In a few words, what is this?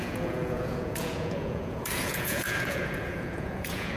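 fencing blades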